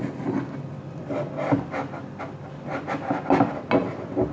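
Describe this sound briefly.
Crumbly flour dough being mixed by hand and with a utensil in a glass bowl: steady soft rubbing and scraping, with irregular clinks of the utensil against the glass.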